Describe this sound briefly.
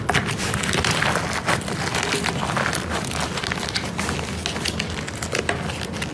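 Fingers pressing into and breaking the dried, hardened top crust of iceberg slime, a dense run of crisp crackles and crunches.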